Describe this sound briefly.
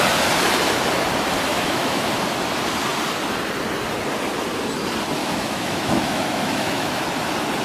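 Sea surf: waves breaking and washing up the beach in foam, the noise swelling and easing as each wave comes in, with wind buffeting the microphone.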